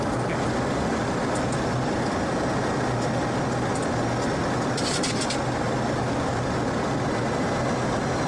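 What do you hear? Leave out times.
Steady flight-deck noise of a Boeing 737-300 on final approach: airflow and engine drone with a constant low hum.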